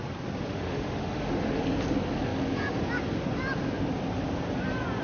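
Steady rushing background noise, heaviest at low pitch, with a few short high chirps in the second half.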